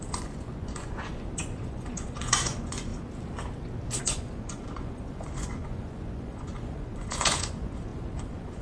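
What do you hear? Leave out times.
Close-up eating sounds of king crab meat being chewed: a run of short wet mouth clicks and lip smacks, a few of them louder, spread irregularly through the stretch.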